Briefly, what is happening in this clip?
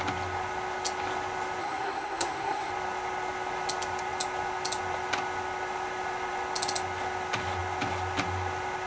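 Sony MP-F75W floppy drive reading a disk: scattered sharp clicks from the drive mechanism.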